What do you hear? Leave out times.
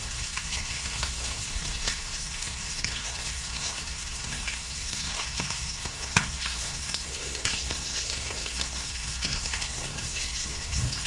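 Hamburger patties sizzling and crackling in hot oil in a frying pan, a dense steady hiss.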